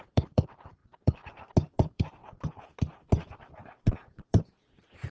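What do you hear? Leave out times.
Stylus tapping and scratching on a writing surface as words are handwritten.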